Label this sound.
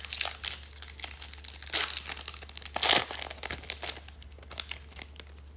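card pack wrapper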